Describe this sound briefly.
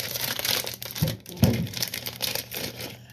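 A chocolate bar's wrapper crinkling and tearing as it is unwrapped by hand, in a quick run of irregular crackles.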